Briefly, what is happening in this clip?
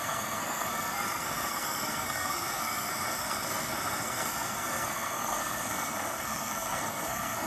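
Coleman 530 pressurized gasoline stove burning at full flame under a kettle: the burner gives a steady rushing hiss. Its generator is hot and the stove is running evenly.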